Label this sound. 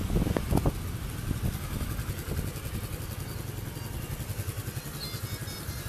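motorbike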